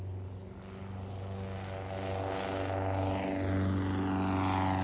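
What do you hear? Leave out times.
Van's RV-15 prototype's piston engine and propeller at takeoff power as the plane lifts off and climbs overhead, growing steadily louder. It sounds nothing like a Rotax and is taken for a Lycoming.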